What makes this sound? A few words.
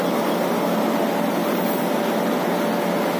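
locomotive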